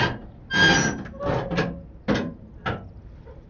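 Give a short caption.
Flatbed trailer cargo straps being tightened at the side winches.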